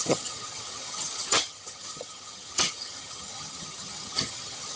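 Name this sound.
chisel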